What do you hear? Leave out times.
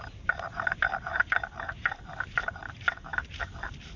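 Stone muller (nora) crushing and grinding fried spices (onion, garlic, chillies) on a grooved stone slab (shil).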